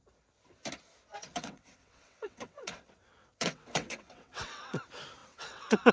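Scattered clicks and knocks of gear being handled, then a quick run of about six short squeaky sounds about five and a half seconds in.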